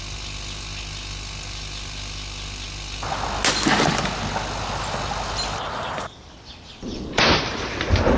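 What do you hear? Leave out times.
Hermetic refrigerator compressor running with a steady hum as it pumps air into a plastic soda bottle.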